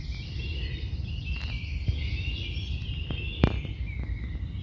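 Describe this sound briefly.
Chorus of several songbirds singing at once.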